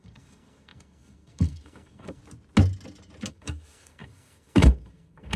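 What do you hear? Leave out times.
Wooden cupboard doors and drawers in a motorhome's kitchen units being opened and shut one after another.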